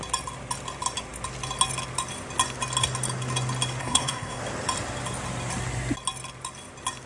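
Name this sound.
metallic clinking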